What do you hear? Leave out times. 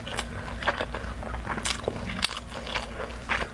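Close-miked chewing and biting as a person eats barbecued meat off a skewer: frequent short mouth clicks and crunches, over a steady low hum.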